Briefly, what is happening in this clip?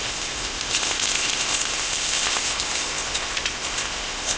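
Reformed gym chalk crumbled by hand into powder: a steady fine, crunchy hiss of dry chalk breaking and falling through the fingers.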